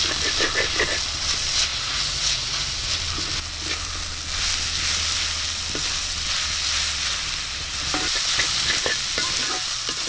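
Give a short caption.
Sliced onions and green chillies frying in oil in a black pan, sizzling while a spatula stirs and scrapes through them.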